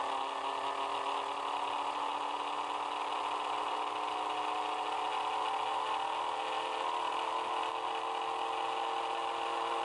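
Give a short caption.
Small electric-knife motor being overdriven on a test rig, belt-driving a pulley, with a steady whine that climbs slowly in pitch as it speeds up.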